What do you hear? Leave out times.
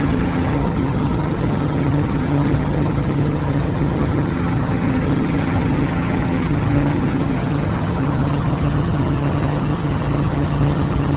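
An ultralight aircraft's piston engine and propeller running at a steady drone, with a rushing noise underneath.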